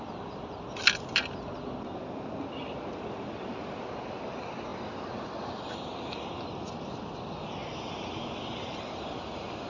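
Steady outdoor background noise, broken by two sharp clicks in quick succession about half a second in and a faint tick near the end.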